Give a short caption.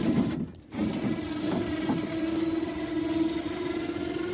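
Electric winch motor whining steadily under load as it drags a dead riding lawnmower up ramps onto a pickup bed.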